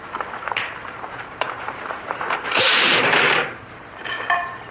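A wooden board smashed by a karate strike: a loud sharp crack with a short rush of noise about three seconds in, after two lighter snaps.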